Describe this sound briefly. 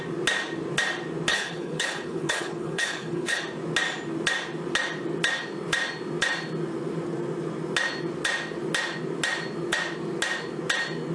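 Hammer striking red-hot 5160 steel on an anvil to forge a knife blade. A few scattered blows come first.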